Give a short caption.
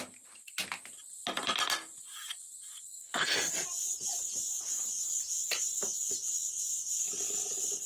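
Handheld trim router with an edge guide cutting a rebate along a pine board.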